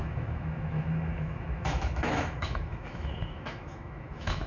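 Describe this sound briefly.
Several short knocks and clatter of kitchenware being handled.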